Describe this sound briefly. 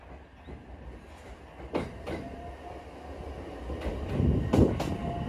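Limited express electric train running past close by, its wheels clacking over the rail joints in a steady rhythm, with a whine that slides up and down.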